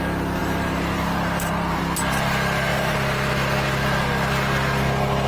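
Engine of a 13-horsepower high-pressure sewer jetter running steadily. Two sharp clicks come about one and a half seconds in, after which the sound grows a little louder.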